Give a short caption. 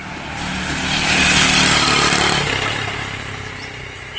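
A motorbike passes close by on the road.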